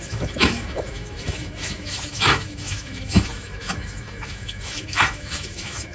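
A metal utensil stirring chopped greens through a lentil and bulgur mixture in a glass baking dish: soft rustling with about five sharp clicks of the utensil against the glass, the loudest about two and a half seconds in.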